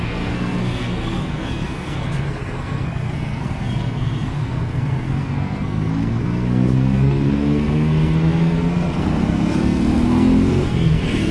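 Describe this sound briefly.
Street traffic passing close by.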